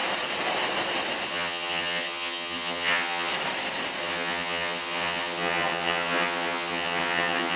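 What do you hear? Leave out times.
Oxy-fuel cutting torch cutting through 10 mm mild steel plate: a loud, steady hiss of the oxygen jet blowing molten metal and slag out through the kerf.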